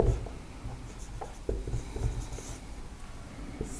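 Marker pen writing on a whiteboard: a run of short, faint strokes as a word is written out.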